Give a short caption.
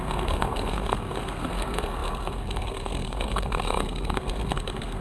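Riding noise from a bicycle-mounted camera in street traffic: steady wind and tyre noise over a rough road, with frequent small rattles and clicks.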